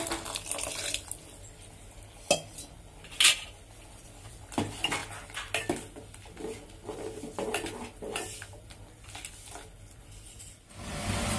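Paste poured into a stainless steel pot of simmering potato kurma, then a metal ladle stirring it, clinking and scraping against the pot's sides in a run of sharp knocks. A steady noise takes over near the end.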